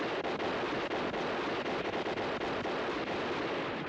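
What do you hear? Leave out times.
Battle sound mix from a 1960s TV war drama.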